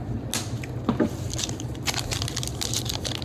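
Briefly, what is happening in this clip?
Foil wrapper of a trading-card pack being torn open and crinkled in the hands.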